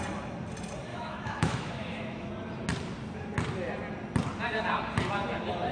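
Basketballs bouncing on a hard outdoor court: sharp slaps at uneven intervals, about one a second, over the murmur of players' voices.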